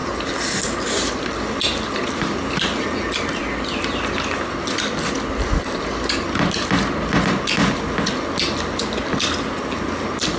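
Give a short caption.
Eating by hand: chewing and biting into chicken curry and rice.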